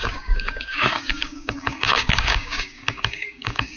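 Handling noise from a phone camera held down by the carpet: rustling, then a run of sharp, irregular clicks and taps.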